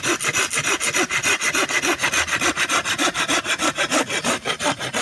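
Hand saw cutting through a branch of wood with quick, even back-and-forth strokes that stop just before the end.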